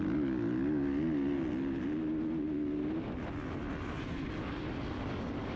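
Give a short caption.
Off-road racing motorcycle's engine heard from the rider's helmet camera, its pitch rising and falling over and over as the rider opens and closes the throttle and shifts along the dirt course.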